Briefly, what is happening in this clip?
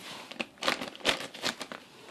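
Thin clear plastic bag crinkling and rustling in the hands as it is opened, in irregular crackles.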